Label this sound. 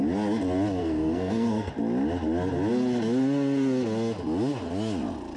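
motorcycle engine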